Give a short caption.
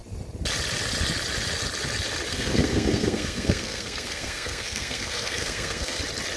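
Pangasius steaks and green peppers sizzling in a pot with a steady hiss.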